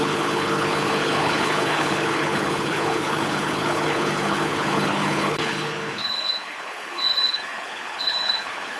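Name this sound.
dishwasher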